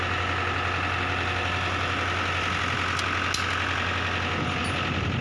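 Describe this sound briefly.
Diesel tractor engine idling steadily.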